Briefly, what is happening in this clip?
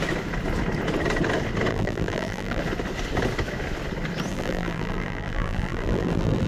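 Enduro dirt bike's engine running while riding a rough trail, with frequent irregular knocks and rattles.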